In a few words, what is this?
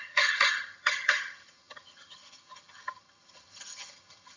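clatter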